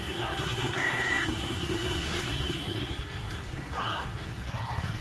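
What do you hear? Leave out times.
Motorcycle engine running close by.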